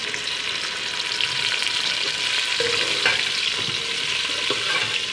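Chopped okra hitting hot oil in an aluminium pot and sizzling loudly, starting as the okra drops in. It is then stirred with a slotted metal spoon, with a few light knocks against the pot.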